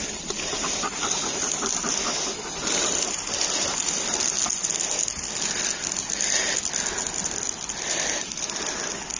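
Irrigation sprinkler spray hissing and pattering on tall grass, growing louder about two and a half seconds in.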